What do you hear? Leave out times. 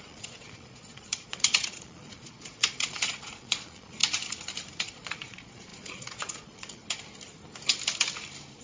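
Budgie pecking and cracking seeds from a millet spray: irregular quick, dry clicks, often in short clusters.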